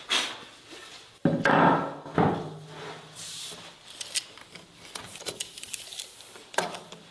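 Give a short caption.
Wood being worked by hand on a workbench.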